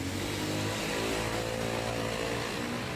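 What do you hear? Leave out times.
A motor vehicle's engine running.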